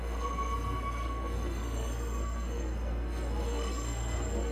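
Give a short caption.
Electric commuter train running along the track beside a station platform.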